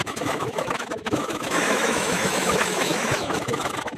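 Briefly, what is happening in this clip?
Fast-forwarded worksite noise of hand work on cement cabinets: a jumble of rapid scraping, tapping and clatter, with a few brief hissing scrapes later on.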